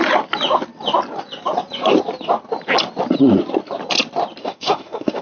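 Chickens clucking in short, irregular calls, over the slurping of noodles and the clicks of a spoon in a bowl.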